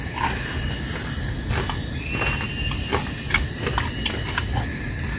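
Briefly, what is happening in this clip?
Tropical forest insects shrilling steadily in several constant high tones.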